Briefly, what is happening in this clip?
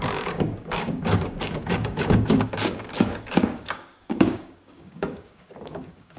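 Rapid, irregular clicking and metal knocks from hand tools and parts as a car's front strut assembly is worked free.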